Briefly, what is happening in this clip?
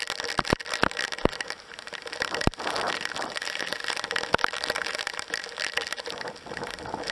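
Heavy rain pouring down steadily, with frequent sharp ticks of drops striking close by.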